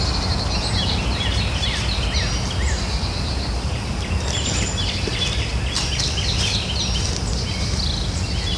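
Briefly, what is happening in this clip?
Birds chirping in short repeated calls over a steady low outdoor rumble. Beneath them is the soft scraping and rustling of loose potting soil being dug through by gloved hands, with a few sharp clicks.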